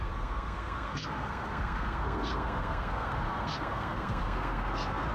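Steady low rumble of background noise beneath a road bridge, with a faint, short, high chirp repeating about every second and a quarter.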